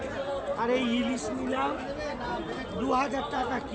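People talking over the general chatter of a busy fish market.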